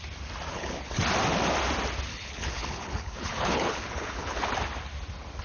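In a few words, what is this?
waves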